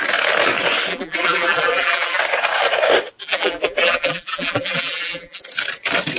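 Scissors snipping through a sheet of green paper in a run of short cuts, stopping about a second before the end.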